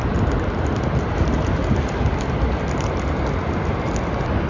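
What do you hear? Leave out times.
Steady outdoor city noise in the rain: a low, even rumble of traffic and a hiss of rain.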